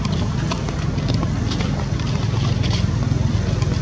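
Steady low wind rumble on the microphone, with a scattered run of short, sharp high clicks.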